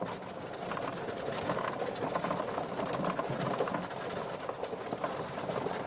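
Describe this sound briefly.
Lifted E-Z-GO golf cart on 22-inch tires driving along a leaf-strewn dirt trail: the steady running noise of the cart and its tyres on the trail.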